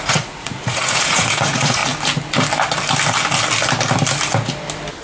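Wire whisk scraping and clinking against a stainless steel mixing bowl as thick brownie batter is stirred by hand, with irregular knocks and a wet sloshing texture; it stops about five seconds in.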